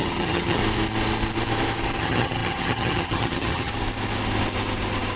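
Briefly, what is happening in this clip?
Kawasaki Concours 14's inline-four engine running as the bike rides, with steady road and wind noise, picked up by a microphone in the console.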